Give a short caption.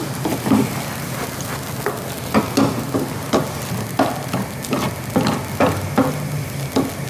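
Wooden spatula stirring cashews in a frying pan: irregular knocks and scrapes of the spatula against the pan, over a faint sizzle.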